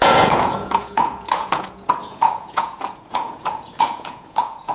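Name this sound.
horseshoe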